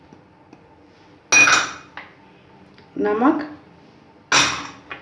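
Kitchen utensil clinking sharply against a stainless steel plate about one and a half seconds in, with a ringing tail, then a second short clatter near the end.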